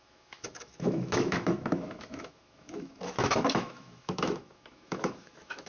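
Clear acrylic computer case being opened by hand: a series of plastic knocks and scrapes in several short clusters, with quiet gaps between them.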